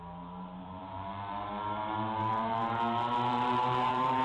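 Two-stroke mini ATV engine buzzing as the quad approaches, growing steadily louder with its pitch rising slightly.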